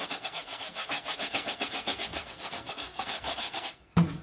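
A stiff brush scrubbing a Nike Air Max 97 trainer in rapid back-and-forth strokes with baking soda solution, bristles rasping on the shoe. The scrubbing stops about four seconds in, and a brief low sound follows.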